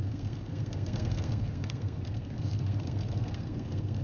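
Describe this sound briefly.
A vehicle driving along a road, heard from inside the cabin: a steady, low rumble of engine and road noise.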